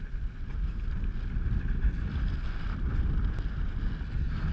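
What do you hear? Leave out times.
Wind buffeting the camera microphone and water rushing past as an International Moth hydrofoil dinghy sails, a steady rushing noise.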